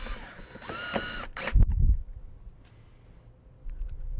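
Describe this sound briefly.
Cordless drill driving screws into the black plastic motor head of a wet/dry vacuum, in a series of short runs with pauses between.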